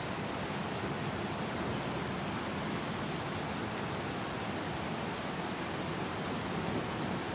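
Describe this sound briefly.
Steady rain.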